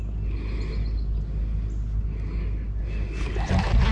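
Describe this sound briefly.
Low steady rumble of an open fishing boat on a lake.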